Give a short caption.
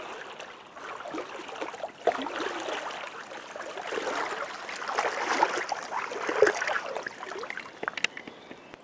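Shallow lake water lapping quietly.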